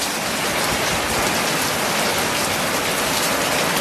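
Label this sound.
rain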